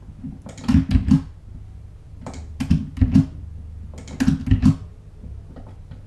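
Computer keyboard keys pressed in short bursts of two to four quick strokes, with a pause of a second or two between bursts.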